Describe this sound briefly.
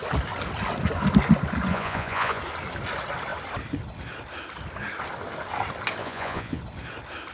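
Sea water lapping and sloshing against the hull of a small fishing boat, with wind on the microphone and occasional knocks and rustles from handling on board.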